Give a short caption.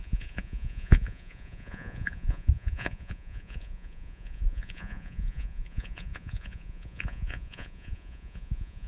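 Underwater sound inside a steel shipwreck: irregular clicks and knocks, some much louder than others, over a low rumble, from a scuba diver's gear and hands bumping the structure.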